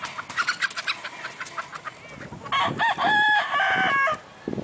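Gamefowl chickens clucking in quick short notes, then a rooster crowing once about three seconds in: one long stepped call of about a second and a half, the loudest sound here.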